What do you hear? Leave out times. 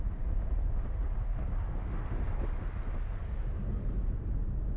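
Steady road and wind noise of a car travelling at motorway speed, with a strong low rumble.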